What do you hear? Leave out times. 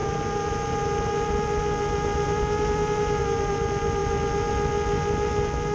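A 7-inch FPV quadcopter's motors and propellers whining at a steady pitch in level cruise, with wind rushing over the onboard camera's microphone.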